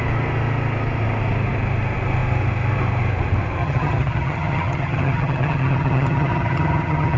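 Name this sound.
motorcycle engine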